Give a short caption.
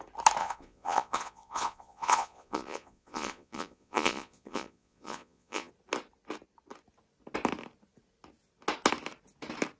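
Close biting and chewing of white edible chalk cubes.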